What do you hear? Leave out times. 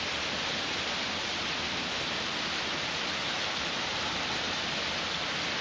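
Mountain stream tumbling over a small cascade of rocks: a steady, loud rush of white water with no break.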